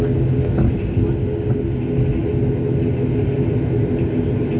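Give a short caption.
Turboprop airliner's engine and propeller running, heard from inside the cabin beside it as the aircraft taxis: a loud, steady drone with several held humming tones.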